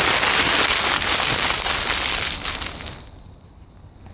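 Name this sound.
leaves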